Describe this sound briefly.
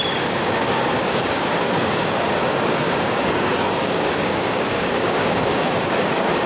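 Long freight train climbing a tight curve: steady rolling noise of the cars on the rails, with high-pitched wheel squeal from the curve.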